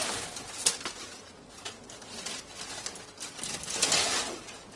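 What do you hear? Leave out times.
Dry twigs and brushwood rustling, scraping and snapping as bundles are shoved into a stone bread oven. This comes in bursts.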